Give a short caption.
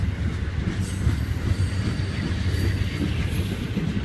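Amtrak passenger train cars rolling past: a steady low rumble of wheels on rail.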